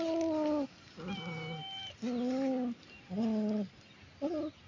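Adult cat with a lizard held in its mouth giving a run of low, drawn-out yowls, four of about half a second or more and a short one near the end, with brief gaps between; the warning call of a cat guarding its prey from approaching kittens.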